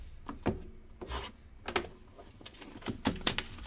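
Hands handling trading cards in rigid plastic holders and a shrink-wrapped cardboard hobby box: a string of sharp clicks and taps, with short bursts of plastic-wrap crinkling.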